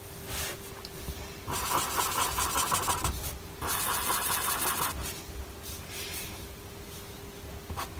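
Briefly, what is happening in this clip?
Felt-tip marker drawing on paper, faint: a few short strokes.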